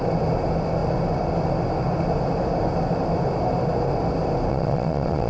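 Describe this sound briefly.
Vertical wind tunnel running at flying speed: a steady, even rush of air with a low hum and a faint high steady tone underneath.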